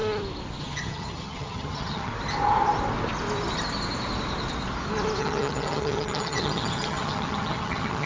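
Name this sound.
bumblebee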